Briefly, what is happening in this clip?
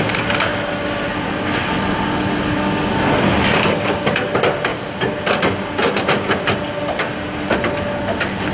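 Shoemaking machines running with a steady hum, with a stretch of rapid clicking and clatter from the lasting machinery.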